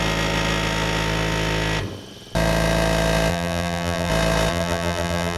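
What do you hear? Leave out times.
A machine on the air-powered horn rig (portable air compressor, air impact gun, old ship horn) runs with a steady low drone.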